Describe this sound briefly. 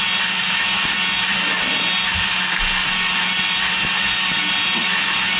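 RC transmitter beeping as its plus and minus buttons are pressed to step the steering end-point value, in four quick runs of five to eight short beeps. A steady low hum runs underneath, with a few soft thumps.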